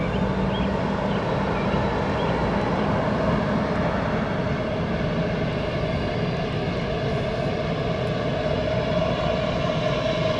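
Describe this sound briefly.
Medical helicopter's turbine engine running up on the pad, a steady whine with the main rotor spinning up toward flight speed.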